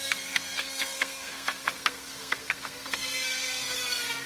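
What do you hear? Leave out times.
A wooden mallet tapping thin wooden strips into a door frame in two runs of quick, light knocks. Behind it a machine hums steadily.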